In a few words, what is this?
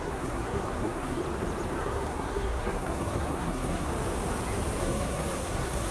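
ambient noise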